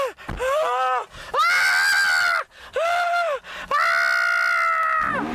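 A man screaming with excitement and joy: a few short yells, then two long, high held screams, the second starting about four seconds in.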